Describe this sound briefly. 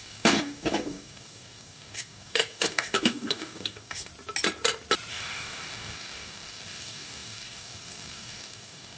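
Cooking sounds: steel utensils repeatedly clinking and scraping against steel bowls and pans while food is stirred.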